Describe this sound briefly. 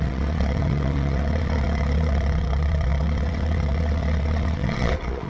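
BMW M2's turbocharged inline-six running through a freshly fitted titanium Akrapovic Evolution exhaust.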